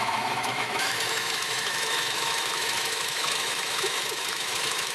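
Electric stand mixer running, its beater whipping powdered-sugar frosting in a metal bowl. A steady motor whir that turns brighter and sharper about a second in.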